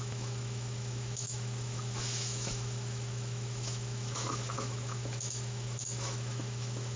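A few irregular light clicks and taps over a steady low electrical hum and a faint high whine.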